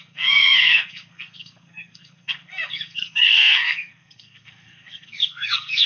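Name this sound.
parrot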